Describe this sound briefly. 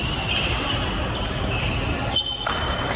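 Badminton rally: sharp racket strikes on a shuttlecock.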